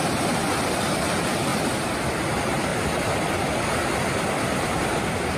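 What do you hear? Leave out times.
Steady rushing of a flood-swollen creek, brown whitewater churning over its bed after heavy rain.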